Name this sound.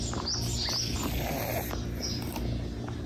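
bird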